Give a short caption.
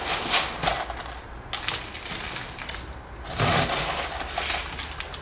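Horticultural grit being scooped by hand from a small tub and scattered onto the potting soil around the base of a potted cutting.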